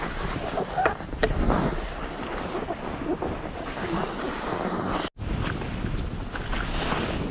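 Skis hissing and scraping over packed and chopped-up snow on a downhill run, with wind rushing over the microphone and a few short crunches early on. The sound cuts out for an instant about four and a half seconds in.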